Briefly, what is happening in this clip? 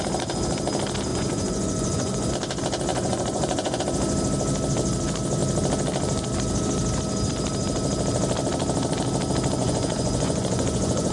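Bell 206B3 JetRanger helicopter in flight, heard from inside the cabin with the doors off: a steady rotor rumble and wind noise under a constant high turbine whine.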